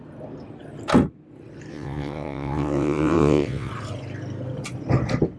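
Knocks and clunks from a manual roll-up aluminium tonneau cover being handled and latched at a pickup's tailgate: a sharp clunk about half a second in and a few more knocks near the end, with a rising and falling rush of scraping noise between them.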